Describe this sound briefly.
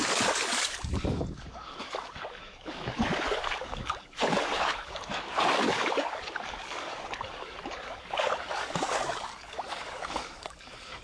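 Water sloshing and splashing in irregular surges as people wade through shallow water and grope along the bottom by hand for snakehead fish.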